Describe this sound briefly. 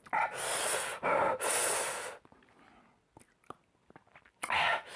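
A man panting and hissing air in and out through clenched teeth in quick, repeated breaths, with short pauses, from the burning of the extremely hot One Chip Challenge chili chip.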